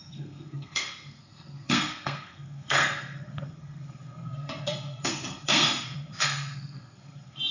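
A series of sharp knocks and clinks, about nine at uneven intervals, as hard objects are handled and set down, over a steady low hum.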